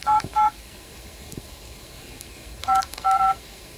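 Keypad tones of a Samsung SCH-U320 flip phone as keys are pressed to type a text message by multi-tap: two short dual-tone beeps about a third of a second in (the 8 key pressed twice for 'u'), then a quick cluster of beeps from the 5 key near three seconds in (tapped repeatedly for 'l').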